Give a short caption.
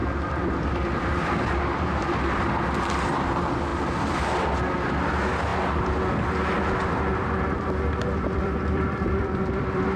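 Continuous road traffic from cars passing on the bridge roadway alongside, swelling and fading as vehicles go by. Wind rumbles on the microphone of the moving bicycle, and a faint steady hum runs underneath.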